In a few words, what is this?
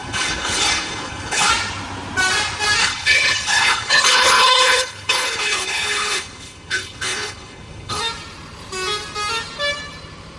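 bus horn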